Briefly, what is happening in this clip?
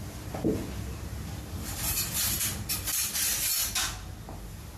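A serving spoon clinks and scrapes against dishes as food is dished onto a plate. There are a few scattered knocks and a thud.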